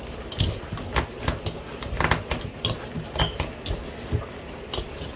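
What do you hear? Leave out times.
Roti dough kneaded by hand in a plastic bowl: irregular soft slaps, thumps and clicks as the dough is pressed, folded and worked.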